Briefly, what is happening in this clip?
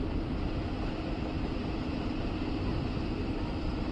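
Boat engine running steadily with a low rumble and a faint hum, over the rush of wind and river water.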